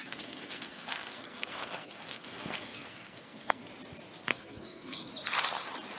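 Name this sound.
footsteps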